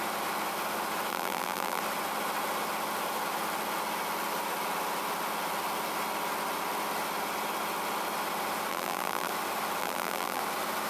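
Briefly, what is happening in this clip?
Engine power unit of a 00 Frick circular sawmill running steadily and driving the mill.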